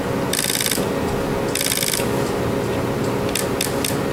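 PolarStar HPA engine in an airsoft rifle firing two short, rapid full-auto bursts of sharp air-valve shots, then switched to semi-auto and firing single shots near the end.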